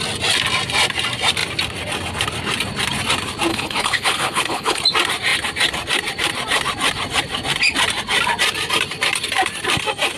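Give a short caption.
Wood being sawn by hand.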